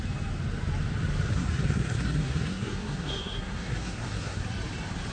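Street traffic on a wet road: motorcycles and electric rickshaws passing close, with a low rumble that swells about one and a half seconds in and a few short, high beeps.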